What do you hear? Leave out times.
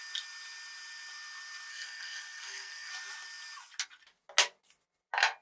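Bosch bench drill press running steadily, its bit boring into a wooden block, with a faint steady whine.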